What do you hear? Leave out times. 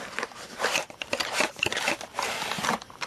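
Toy-train packaging being handled.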